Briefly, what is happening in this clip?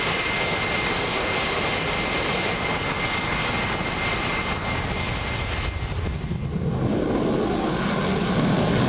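F-35 fighters' jet engines running.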